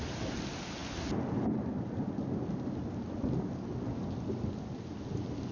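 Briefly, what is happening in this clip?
Heavy downpour: dense, steady rain noise with a deep rumbling low end.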